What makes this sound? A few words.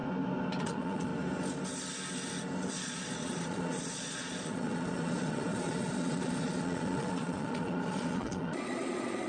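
wood lathe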